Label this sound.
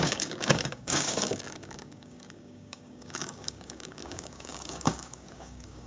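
plastic bag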